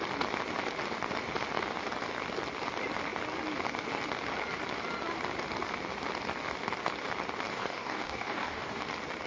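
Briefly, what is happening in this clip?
Steady rain falling, an even hiss of drops with many small close taps.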